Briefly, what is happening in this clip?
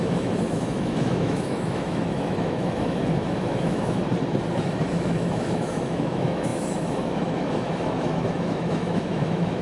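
Freight train cars rolling past with a steady rumble of steel wheels on rail and clickety-clack over rail joints. Brief high wheel squeals come through now and then.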